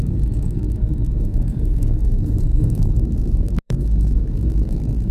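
Steady low rumble of engine and tyre noise heard inside a moving car's cabin. The sound drops out completely for an instant about three and a half seconds in.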